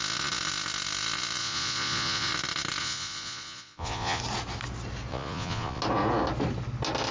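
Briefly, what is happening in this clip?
Arc welding a metal gas-pedal bracket to a spacer.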